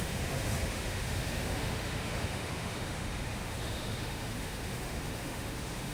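Steady urban road traffic: a low rumble of cars driving past. A brief faint high whistle comes about three and a half seconds in.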